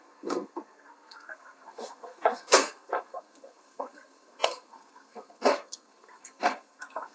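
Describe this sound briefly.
A wooden spoon stirring a pot of chunky vegetable stew, with irregular knocks and scrapes of the spoon against the metal pot among the wet vegetable pieces.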